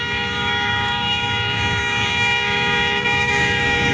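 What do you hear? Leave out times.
A ZCU-30 diesel-electric locomotive's multi-tone air horn sounds continuously as it approaches.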